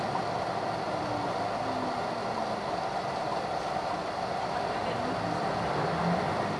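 HOT7000-series diesel railcar running at speed, heard from inside the front of the train: a steady drone of engine and wheels on rail.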